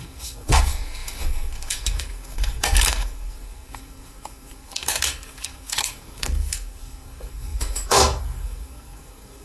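Scattered clicks and knocks of small objects being handled and set down on a desk, with the loudest knock about seven and a half seconds in.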